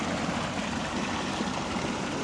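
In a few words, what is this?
tubewell water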